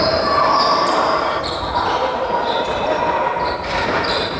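A basketball game heard across a large hall: a ball bouncing on the wooden floor and players' voices, echoing in the hall.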